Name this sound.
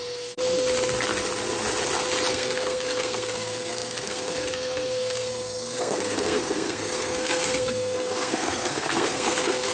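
vacuum cleaner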